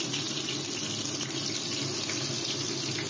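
Food cooking in a wok on a gas burner: a steady sizzling hiss with a low hum underneath and a few faint pops.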